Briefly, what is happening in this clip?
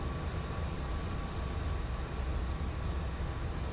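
Steady, loud flight-deck noise of a Boeing 737 MAX 8 in flight after takeoff: an even rush of airflow and engine noise, heaviest in the low end.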